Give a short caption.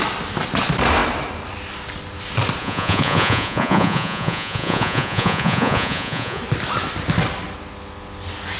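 Two grapplers scrambling on floor mats: bodies and hands thudding and slapping on the mat, with skin and clothing scuffing.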